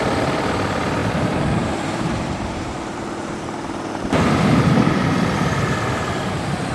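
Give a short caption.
Wind rushing over the microphone of a camera moving fast down a mountain road behind cyclists, with a steady hum underneath.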